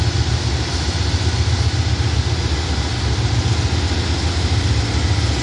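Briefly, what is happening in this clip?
GE GEA-class diesel-electric locomotive's engine running with a steady deep rumble as it slowly pulls its train past.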